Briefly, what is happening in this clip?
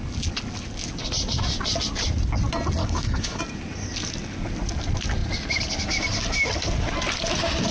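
Chickens clucking.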